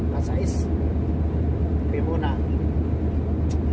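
Steady low drone of a truck's engine and road noise heard inside the cab while cruising at highway speed.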